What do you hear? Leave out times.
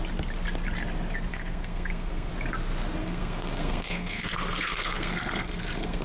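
Water poured from a plastic pitcher into small clear plastic cups, in a few separate pours that splash and trickle into the cups.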